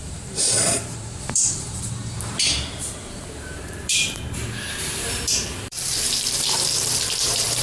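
Spice-marinated chicken squelched by hand in an aluminium pot: five or six short, wet squishes. About five and a half seconds in, chicken frying in hot oil in a kadai takes over with a steady sizzle and fine crackling.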